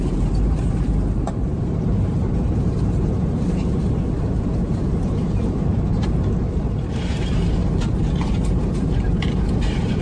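Steady low roar of an Airbus A330-200 airliner cabin in flight, with a few light clicks.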